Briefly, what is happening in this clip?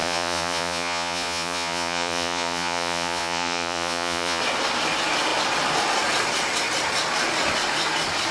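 Lionel MPC-era O-gauge toy freight train running on three-rail tubular steel track: a steady whirring rumble of the motor and metal wheels on the rails, with a faint low hum underneath.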